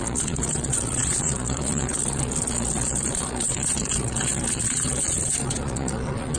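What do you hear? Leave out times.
Clear cellophane candy wrapper crinkling as small fingers twist and pull it off a hard yellow candy: a dense run of small crackles, thicker in stretches, over a steady low hum.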